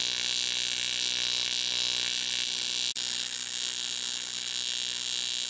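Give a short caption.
AC TIG welding arc buzzing steadily while cast aluminum is welded at about 130 amps with filler rod.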